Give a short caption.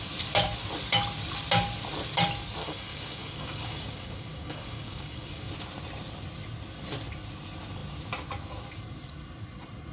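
Puri deep-frying in hot oil in a steel karahi: a steady sizzle, with sharp clinks of a metal slotted spoon against the pan.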